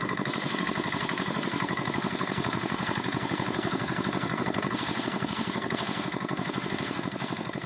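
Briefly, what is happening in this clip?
Engine-driven wire-loop drum rice thresher running steadily, a fast even knocking rhythm from the engine and belt drive, with the rattle of rice sheaves being threshed against the spinning drum.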